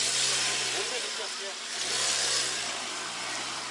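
Police patrol SUV's engine pulling away and accelerating, in two surges about two seconds apart, with rushing tyre and road noise.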